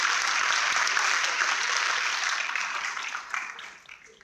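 Audience applauding steadily, then dying away over the last second or so.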